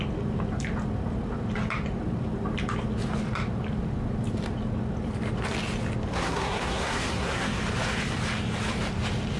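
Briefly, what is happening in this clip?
Eating sounds: chewing of chicken pot pie spooned from a foil tin, with scattered small clicks.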